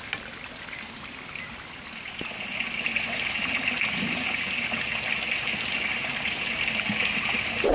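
Water trickling steadily into a pond from a plastic pipe outlet, a little louder from about two and a half seconds in, with one loud, short thump near the end.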